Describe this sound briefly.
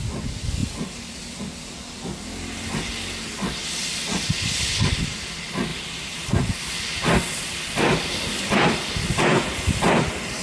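BR Standard Class 2MT 2-6-0 steam locomotive starting away with its train. A hiss of steam comes first.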